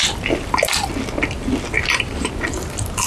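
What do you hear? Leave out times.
Close-miked eating sounds: chewing fried chicken nuggets, with many small, irregular crisp crunches and wet mouth clicks. A few soft low thumps come in along the way.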